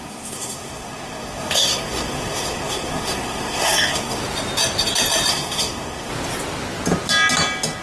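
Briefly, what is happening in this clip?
Ground acorn meat rubbed through a fine stainless mesh strainer with a plastic spatula: two stretches of scratchy hiss.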